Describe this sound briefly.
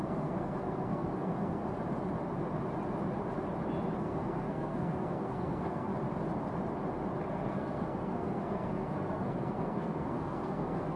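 Steady cabin noise of a Boeing 777-200 in cruise: engine and airflow rush heard inside the cabin, even and unchanging throughout.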